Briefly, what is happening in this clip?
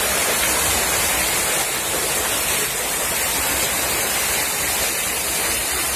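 Water pouring down from a resort pool's artificial waterfall, falling close over the microphone: a loud, steady rushing hiss.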